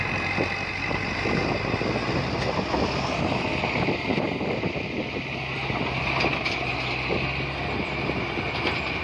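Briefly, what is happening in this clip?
Small Caterpillar crawler bulldozer at work pushing dirt: its diesel engine runs steadily under load while the tracks and blade clatter, with a steady high whine over it.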